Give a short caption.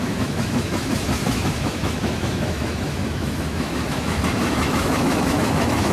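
Slow-moving mixed freight train's cars rolling past close by: a steady rumble and clatter of steel wheels on the rails. It swells and eases several times as the cars go by.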